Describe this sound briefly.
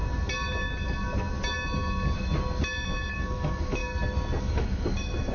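1924 Baldwin steam locomotive working with a freight train.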